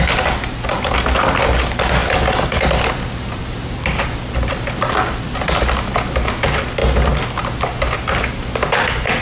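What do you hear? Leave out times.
Typing on a computer keyboard in bursts of rapid keystrokes, with short pauses between runs.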